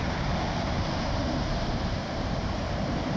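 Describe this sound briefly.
Heavy surf: a strong set of waves breaking and washing over the shoreline rocks and breakwater blocks, heard as a continuous wash of noise with no single crash standing out. Wind buffets the phone's microphone with a low rumble.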